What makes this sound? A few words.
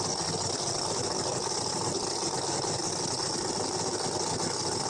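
car engine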